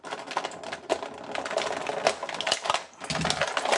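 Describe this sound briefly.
Clear plastic blister packaging crinkling and crackling as it is handled and pulled apart.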